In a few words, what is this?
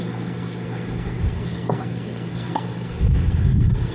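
tennis ball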